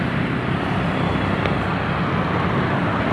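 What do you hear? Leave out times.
Steady low rumble of outdoor background noise with an even hiss above it and no distinct events.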